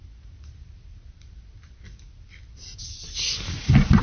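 A few faint handling ticks, then about three seconds in a rising, second-long hiss of protective plastic film being peeled off an HJC FG-17 motorcycle helmet's face shield.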